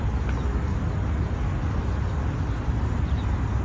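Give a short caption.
Steady seaside ambience: an even, low wash of sea and wind noise with no distinct wave breaks.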